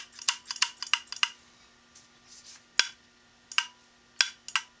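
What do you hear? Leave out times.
Opened Maxtor DiamondMax 9 IDE hard drive with a steady hum.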